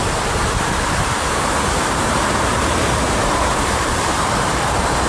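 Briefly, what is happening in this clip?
Steady rushing wind noise with uneven low buffeting on the microphone.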